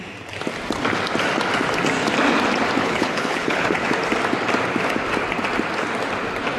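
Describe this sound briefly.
Congregation and clergy applauding in a large church.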